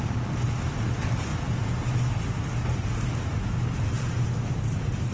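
Diesel locomotive idling, a steady low hum, with wind buffeting the microphone.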